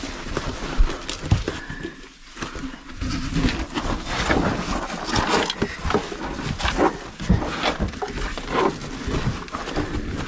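Irregular scrapes, knocks and rustling of a person clambering over rock into a narrow cave passage.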